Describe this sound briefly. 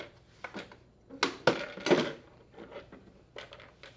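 Black plastic shroud on the underside of a Honda lawn mower being worked loose and pulled off by hand.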